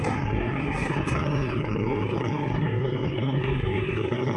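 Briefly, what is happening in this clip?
Mini dump truck's engine running steadily, heard from the truck bed.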